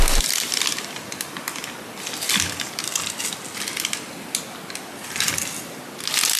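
Plastic bag crinkling as it is handled and pushed down into a glass of water: a few faint rustles at first, then loud, dense crinkling from about five and a half seconds in.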